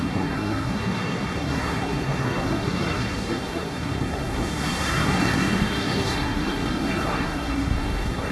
Sec., Jiangning Rd., Banqiao Dist., New Taipei City - Walking through the traditional market
Walking through the traditional market
Rode NT4+Zoom H4n